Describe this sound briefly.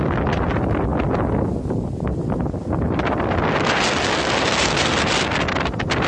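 Strong wind buffeting the microphone.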